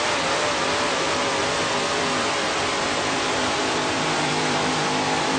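Supercharged engine of a mini modified pulling tractor running flat out under load as it drags the weight-transfer sled, a loud, steady high-revving drone.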